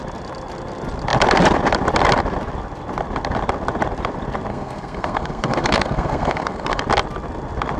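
Car driving: a steady interior road noise, with two spells of rapid clicking and clattering, the first and loudest a little over a second in, the second around six to seven seconds in.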